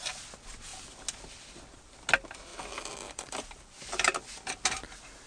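Hard plastic centre-console trim cover of a 100 Series Land Cruiser being lifted free and handled: a few sharp plastic clicks and knocks with light rustling between them.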